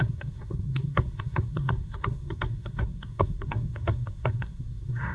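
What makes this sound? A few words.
stylus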